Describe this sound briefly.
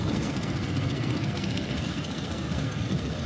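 Swardman Electra battery-electric reel mower running as it is pushed across the lawn, its spinning reel cutting grass with a steady whirr and a faint motor whine, slowly fading as it moves away.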